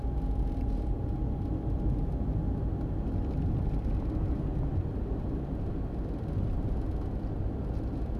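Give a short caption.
Car driving on a winding road.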